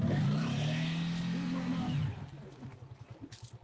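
A vehicle engine accelerating close by, loud and rising slightly in pitch for about two seconds, then dropping away, with a steady low engine pulse left in the background.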